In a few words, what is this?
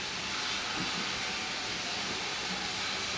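steam locomotive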